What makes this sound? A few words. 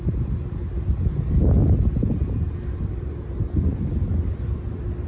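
wind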